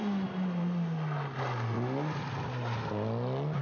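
Rally car engine under hard driving. The revs fall for about two seconds, pick up briefly, dip once more, then climb again about three seconds in as the car turns and accelerates through the slalom.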